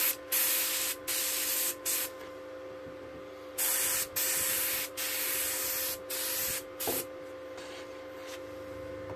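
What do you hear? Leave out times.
SP180KTG gravity-feed airbrush blowing compressed air with no paint loaded, in a long series of short hissing bursts that start and stop sharply as the trigger is pressed and released. A steady hum runs underneath.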